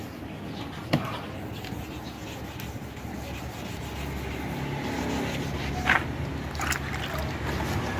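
Low steady hum of a running motor, growing slightly louder, with a sharp click about a second in and a short high squeak about six seconds in.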